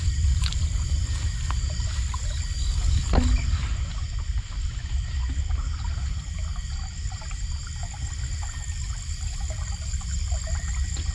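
Water sloshing and trickling as someone wades through shallow water, over a steady chorus of night insects in high, even tones. A single sharp knock about three seconds in.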